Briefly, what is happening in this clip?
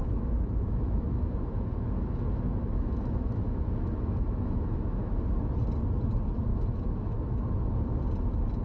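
Road and tyre noise inside a moving car: a steady low rumble.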